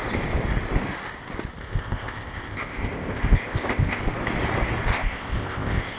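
Inline skate wheels rolling over rough, cracked asphalt, with wind rumbling on the microphone and irregular knocks and clicks as the wheels cross the cracks.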